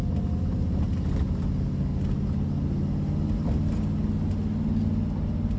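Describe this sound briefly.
Triumph Stag's 3.0-litre V8 engine running as the car drives at low speed, heard from inside the car as a steady low rumble.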